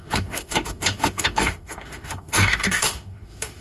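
Irregular clicks and ticks from a hand screwdriver working screws out of the plastic dashboard frame, with a denser, louder clatter of clicks about three seconds in.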